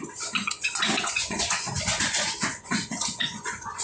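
Java sparrows feeding from a plastic tray of egg soft food: a run of quick, irregular pecking clicks, with a few short chirps.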